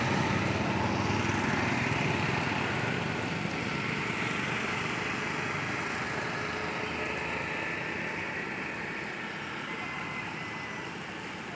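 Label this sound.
motorcycle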